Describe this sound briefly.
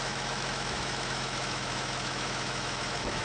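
2014 Jeep's V6 engine idling steadily with a new number 5 fuel injector fitted, being retested for the cylinder 5 misfire.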